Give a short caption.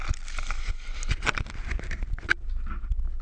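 Wind buffeting the microphone of a pole-mounted action camera while snowboarding downhill, over the hiss of a snowboard sliding on packed snow.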